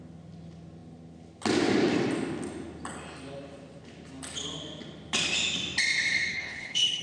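A player's loud shout about one and a half seconds in, then a table tennis ball bouncing on the table and bat between points: about six short clicks, each with a brief high ping.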